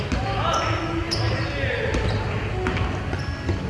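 Basketball dribbled on a hardwood gym floor: irregular bounces echoing in a large hall, with players' voices calling in the background.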